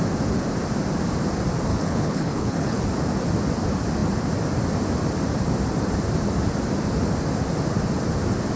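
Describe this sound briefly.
Steady rush of a waterfall and mountain stream, an even noise that does not change.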